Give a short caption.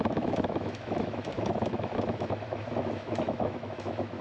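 A 20-inch Caracle-S folding minivelo riding along rough pavement: steady tyre noise with a dense crackle of small knocks and rattles from the bike, and wind on the handlebar microphone.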